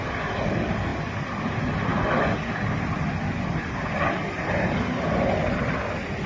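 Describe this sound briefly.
Wind buffeting the microphone: a steady, rumbling noise that swells and drops.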